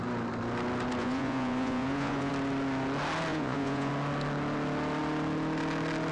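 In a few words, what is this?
car engine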